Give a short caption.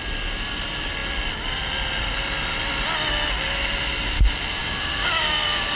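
Small RC scale helicopter in flight: its electric rotor motors give a steady whine of several tones.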